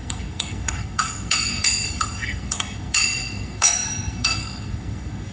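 A metal utensil clinking and tapping against a container, about ten ringing taps, as the last of the mayonnaise is scraped out for the tartar sauce. The taps stop about four seconds in.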